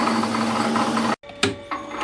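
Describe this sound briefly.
Small metal lathe: a few clicks as the work is handled in the chuck.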